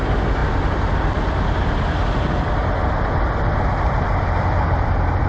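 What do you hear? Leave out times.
Kenworth W900 semi truck's diesel engine idling steadily, with an even low hum.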